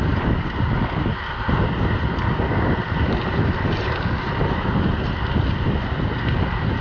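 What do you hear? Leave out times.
Wind buffeting the microphone of a camera on a moving bicycle, a dense steady rumble.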